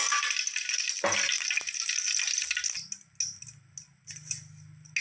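Cooking oil poured into a hot kadai, crackling and sizzling on the hot metal for about three seconds, then settling to a few scattered pops over a faint low hum.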